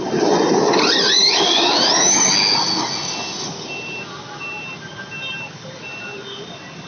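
Nitro engine of a Hobao Hyper SS RC truggy revving hard as it accelerates past, its pitch climbing steeply; loudest about one and a half seconds in, then fading away.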